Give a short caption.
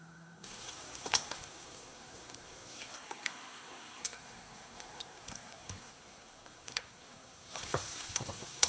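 A pot of pork back ribs boiling hard, water bubbling and hissing steadily, with a few sharp knocks and splashes as pieces of green onion and ginger go into the pot.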